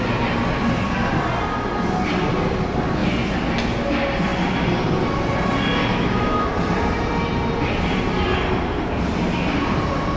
Blvd. Aeropuerto, Cerrito de Jerez Nte., León, Gto., Mexico - Centro comercial Altacia.
Altacia mall.
Walking through the corridors of the mall.
I made this recording on july 24th, 2022, at 12:00 p.m.
I used a Tascam DR-05X with its built-in microphones and a Tascam WS-11 windshield.
Original Recording:
Type: Stereo
Caminando por los pasillos del centro comercial.
Esta grabación la hice el 24 de julio 2022 a las 12:00 horas.
Guanajuato, México, 24 July